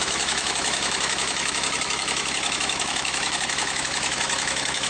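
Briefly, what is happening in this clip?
Engine of an old crawler bulldozer running steadily under load while it pushes snow with its blade.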